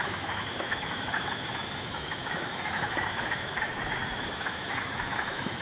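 A steady high-pitched chorus of calling animals, with faint scattered clicks and rustles.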